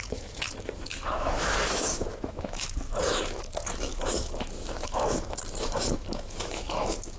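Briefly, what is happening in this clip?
Close-miked eating by hand: a person biting into chicken and chewing mouthfuls of rice and curry, with many short mouth and finger clicks.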